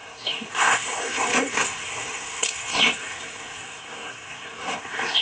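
Rustling with a sharp click for about two seconds, as fried papad pieces in a steel bowl are handled. A short, high falling chirp recurs three times, about two and a half seconds apart.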